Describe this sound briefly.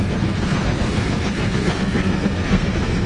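Vintage passenger carriages of a departing steam train rolling past close by, the wheels clattering over the rail joints without a break.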